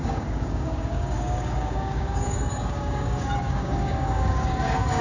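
Fire truck's siren gliding slowly down in pitch, then sweeping sharply up again near the end, over the steady low rumble of the truck's engine.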